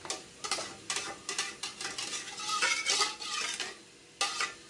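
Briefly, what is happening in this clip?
Flat metal spatula stirring rice in hot water in a metal pot, scraping and clinking against the pot's sides and bottom again and again.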